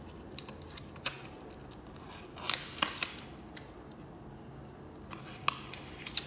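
Scattered small clicks and short scrapes of hand repair tools working on an iPhone 7 Plus's parts, loudest in two clusters about two and a half and five and a half seconds in.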